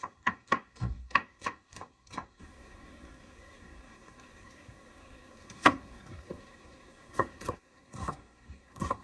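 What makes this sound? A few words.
knife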